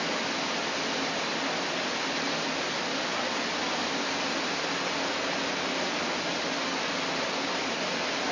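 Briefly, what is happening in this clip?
EP09 electric locomotive and its passenger coaches braking to a halt.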